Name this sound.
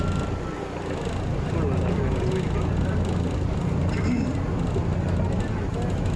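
boat engine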